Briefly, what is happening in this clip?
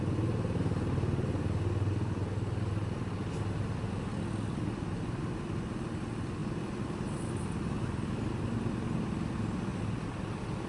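Slow-moving jammed road traffic: motorcycle, car and bus engines running and idling as they crawl past.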